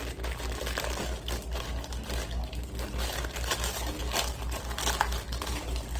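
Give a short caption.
Clear plastic ice-pop wrapper crinkling and crackling irregularly as it is worked open and peeled off a frozen strawberry fruit bar.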